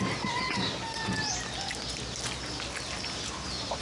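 Small clicks and lip-smacks of people eating by hand, with birds chirping in the background; a whistle-like call starts about half a second in and lasts about a second.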